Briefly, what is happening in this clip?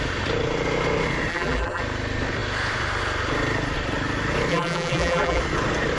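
Kawasaki KLX300's single-cylinder four-stroke engine running steadily under changing throttle as the dirt bike rides a trail, with a heavy low rumble of wind on the helmet-mounted microphone.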